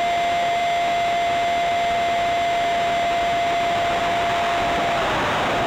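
70 mm electric ducted fan's brushless motor whining at a steady pitch under loud wind rush on the onboard camera's microphone. About four and a half seconds in, the whine drops slightly in pitch and starts to waver.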